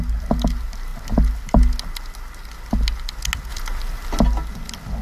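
Irregular underwater knocks and clicks of speargun gear being handled, heard underwater over a low rumble of moving water. The loudest knock comes about one and a half seconds in.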